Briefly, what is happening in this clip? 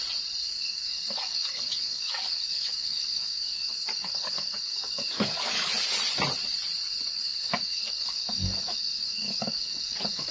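Steady high-pitched chorus of crickets at night.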